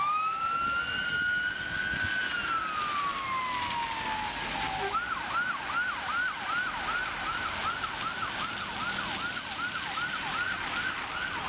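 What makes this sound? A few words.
fire engine siren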